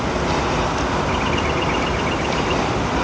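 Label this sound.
ambience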